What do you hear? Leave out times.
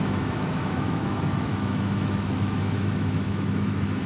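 Diesel engines of a John Deere tractor pulling a grain cart and a John Deere S785i combine harvester running steadily under load, a constant low engine drone with the rush of the combine's machinery over it.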